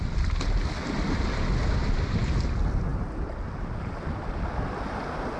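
Wind buffeting the microphone in a steady low rumble over the wash of waves against the rocks below, easing a little about halfway through. Two faint clicks come about a second and about two and a half seconds in.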